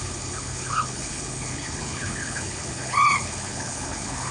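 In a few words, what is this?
kookaburra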